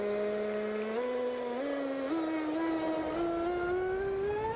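Traxxas M41 RC speed boat's brushless electric motor whining at full throttle on 6S. Its pitch holds, then climbs in a few quick steps and rises steadily as the boat gets up to speed, heard from the boat's own deck.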